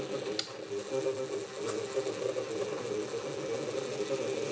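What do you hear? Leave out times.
MakerBot Cupcake CNC 3D printer running a print: its stepper motors whir in several shifting tones as the build platform and head move.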